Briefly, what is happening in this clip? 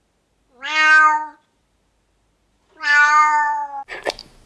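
High, quickly repeated whining squeaks.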